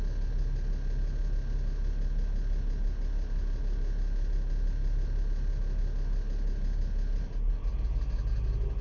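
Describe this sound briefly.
Alexander Dennis Enviro500 MMC double-decker bus idling at a standstill, heard from inside the upper deck as a steady low engine hum.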